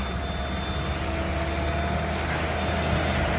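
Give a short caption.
Skid steer loader's engine running steadily as the machine works.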